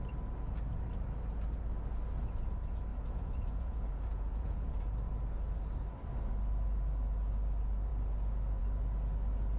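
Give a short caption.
MAN TGX semi truck on the move: a steady low engine and road rumble, heaviest at the bottom end.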